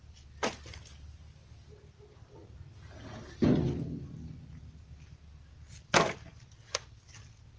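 Cut branches being knocked and dropped onto a woodpile. There is a sharp wooden knock about half a second in, a heavier thud about three and a half seconds in that dies away over a second, then another sharp knock and a lighter click near the end. A low steady hum lies underneath.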